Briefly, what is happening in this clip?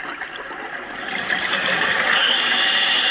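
Scuba diver breathing through a regulator underwater.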